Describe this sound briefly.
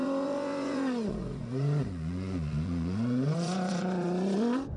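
Toyota Hilux rally-raid car's engine revving hard as it drives through sand dunes, its pitch rising and falling again and again with the throttle.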